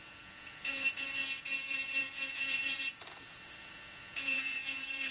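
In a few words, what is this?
rotary engraving tool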